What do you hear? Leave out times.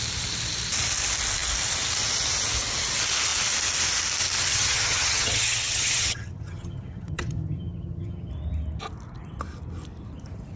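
Skirt steak and shrimp sizzling on a fire pit's sear plate over a wood fire.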